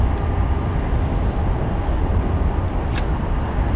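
Steady low outdoor rumble, the kind wind makes on a microphone, with one sharp click about three seconds in.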